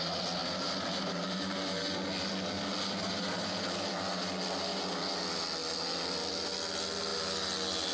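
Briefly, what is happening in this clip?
Several speedway motorcycles racing together, their single-cylinder engines at full throttle with pitches that rise and fall as the riders accelerate down the straights and slide through the bends.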